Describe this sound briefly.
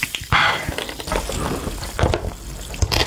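Close-miked sounds of a cooked king crab being taken apart: scissors snipping through the spiny leg shell with sharp cracks and clicks, and wet sounds as the meat is pulled out.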